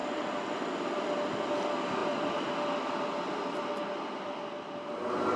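Sr1 electric locomotive with its passenger train approaching through a station, a steady running hum and rumble. About five seconds in it grows louder, with a higher whine coming in as it draws near.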